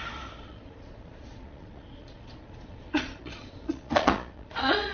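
Someone swigging from a metal cocktail shaker: a few gulps and sharp clicks about three to four seconds in, then a short vocal sound near the end.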